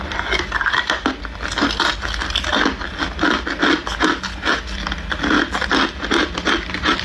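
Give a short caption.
Hard clear ice being chewed.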